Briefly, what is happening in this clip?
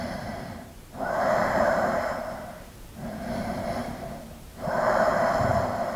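A man breathing slowly, deeply and audibly while he holds a yoga pose.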